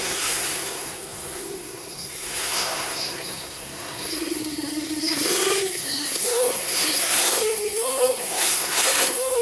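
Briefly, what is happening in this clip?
Electric motors and propellers of a 345 mm tricopter whining in flight, the pitch wandering up and down as the throttle changes, with swells of rushing noise now and then.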